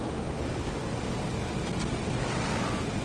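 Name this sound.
aircraft cabin noise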